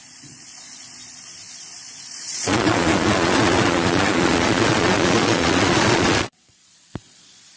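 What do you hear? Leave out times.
Prestige Deluxe pressure cooker whistling: steam jets out under the weight valve in two long whistles, each building up from a softer rising hiss.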